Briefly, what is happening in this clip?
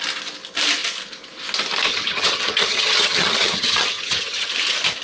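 Raw chicken drumsticks being handled and pushed into glass canning jars.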